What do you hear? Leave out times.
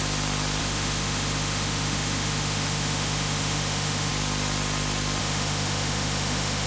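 Steady hiss of background noise, even and unchanging, with a faint low hum under it.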